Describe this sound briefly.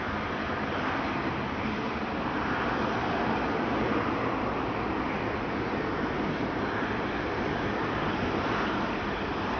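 KLM Boeing 777's twin GE90 turbofan engines running as the airliner rolls along the runway, a steady jet roar that grows louder over the whole stretch.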